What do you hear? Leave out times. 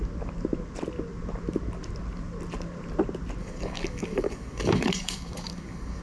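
A person gulping water from a plastic bottle: a run of small swallowing clicks.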